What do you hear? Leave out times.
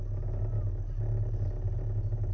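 Boat motor running steadily at low speed, a low hum, with a few faint knocks and clicks on deck.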